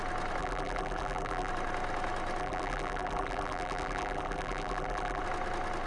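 Domestic sewing machine running steadily at speed, overcasting raw fabric edges, with a fast, even stitching rhythm over a steady motor whine.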